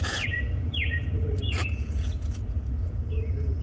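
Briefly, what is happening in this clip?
Birds chirping.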